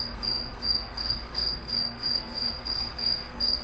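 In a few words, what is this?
cricket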